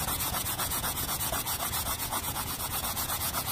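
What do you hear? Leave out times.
Colored pencil shading on sketchbook paper: a faint, rapid and even scratching of quick back-and-forth strokes.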